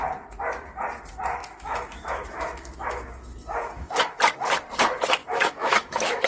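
Seasoned raw fish fillets being worked in a metal pot: a run of rhythmic rubbing and scraping sounds, about three a second, softer at first and turning sharper and crisper about halfway through.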